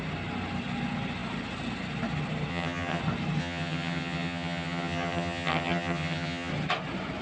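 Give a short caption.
Kobelco SK200 excavator's diesel engine running steadily under hydraulic load while it digs and swings.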